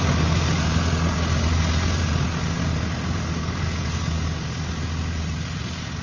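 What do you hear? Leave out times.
Rice combine harvester running steadily as it cuts and threshes, a low engine hum under the rattle of its machinery.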